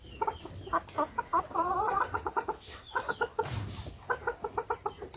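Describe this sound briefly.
Silkie chickens clucking: runs of short, soft clucks.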